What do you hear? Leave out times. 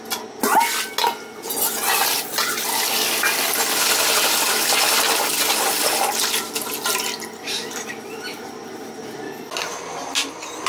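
Tap water running into a stainless steel bowl and splashing as bean sprouts are rinsed, stopping and starting again.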